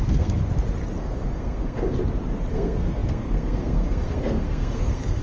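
Wind rumbling steadily on the microphone, over the wash of choppy sea waves.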